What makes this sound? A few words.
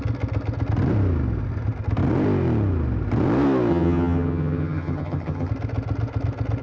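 motorcycle engine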